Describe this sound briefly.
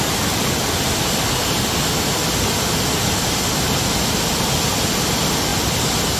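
Steady rush of a swollen, flooding river.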